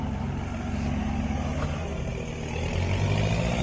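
Off-road 4x4's engine running steadily, getting a little louder about three seconds in.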